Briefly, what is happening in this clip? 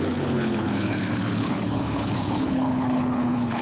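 Several vintage modified race car engines running at speed on a short oval during practice, a steady loud racket whose pitch rises and falls over and over as the cars lap past.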